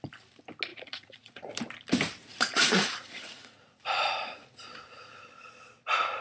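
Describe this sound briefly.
A man breathing hard through his mouth against the burn of a superhot chili.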